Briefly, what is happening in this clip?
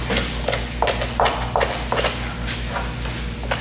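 Gloved hands wiping and scraping excess adhesive and filler off the edges of a composite pipe-repair wrap: irregular light clicks and scrapes with a few brief swishes, over a steady low hum.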